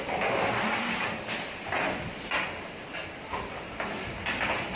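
Flexible plastic electrical conduit and wires being pulled and fed along a ceiling by hand: a scraping, rustling handling noise with several sharp knocks and clicks, two of them about two seconds in and a few more near the end.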